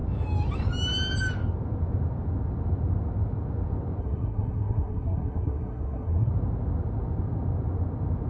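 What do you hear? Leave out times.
Car driving, a steady low rumble of engine and road noise.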